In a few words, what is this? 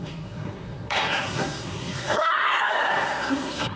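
woman's voice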